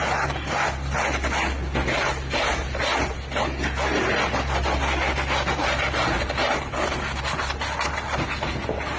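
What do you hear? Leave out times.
Scouring sponge scrubbed back and forth over a soapy fabric-covered car headrest: a continuous run of quick, uneven scrubbing strokes.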